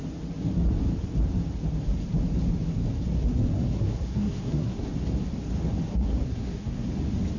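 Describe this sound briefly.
Rain falling steadily.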